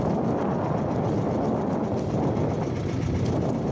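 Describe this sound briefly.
Engine of a small outrigger fishing boat running steadily and loudly.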